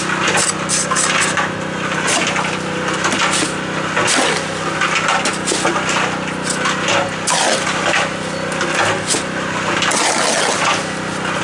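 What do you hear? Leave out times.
Shovel and trowel scraping and knocking as wet concrete and soil are packed around a quartzite rock set upright in a hole, in irregular scrapes and taps, over a faint steady low hum.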